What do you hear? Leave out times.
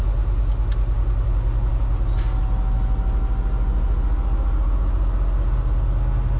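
Semi truck's diesel engine running steadily at highway cruise, heard inside the cab as a constant low drone with tyre and road noise over it.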